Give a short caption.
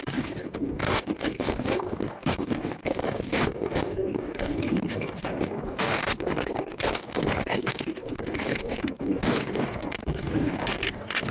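Leafy branches rustling and crackling, with many irregular sharp snaps and clicks as they are handled and broken.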